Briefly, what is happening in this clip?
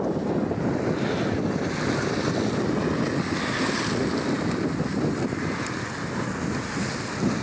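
Strong wind buffeting the microphone over the wash of the sea.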